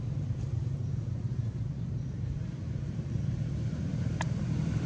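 Steady low rumble, edging louder over the last couple of seconds, with one sharp click about four seconds in.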